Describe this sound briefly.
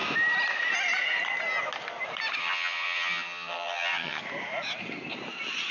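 Sideline crowd at a junior rugby league match talking and calling out.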